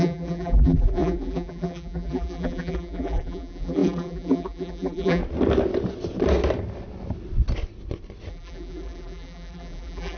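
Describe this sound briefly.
Hard plastic parts of a toy mini kitchen set being handled: irregular clicks, knocks and rubbing as the case is opened and its toy stovetop buttons are pressed.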